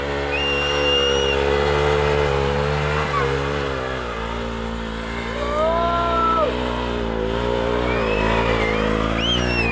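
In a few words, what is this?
motorcycle engine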